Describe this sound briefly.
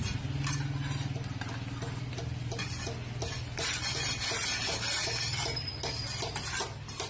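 Steel mason's trowel scraping and tapping wet mortar along the joints of a concrete block wall.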